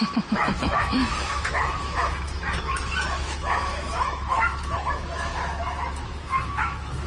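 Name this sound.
dog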